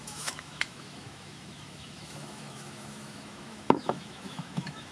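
A wooden spoon clicking and knocking a few times as sugar is scooped and sprinkled into a wooden mortar of shredded papaya, the loudest knock about four seconds in.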